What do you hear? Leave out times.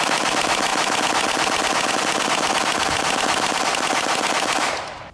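Hand-cranked Tippmann Armory 9mm Gatling gun firing long strings of rapid shots.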